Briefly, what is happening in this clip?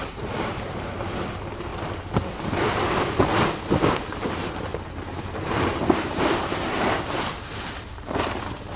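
Footsteps of a person in rubber boots walking down a dirt path, each step a short scuff or knock.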